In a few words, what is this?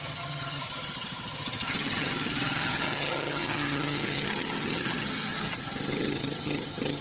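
motorcycle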